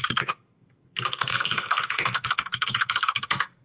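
Typing fast on a computer keyboard: a short run of keystrokes, a pause of about half a second, then a longer rapid run of keystrokes ending in one sharper keystroke.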